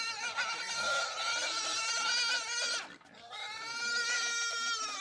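Pig squealing: two long, high squeals, broken by a short pause about three seconds in.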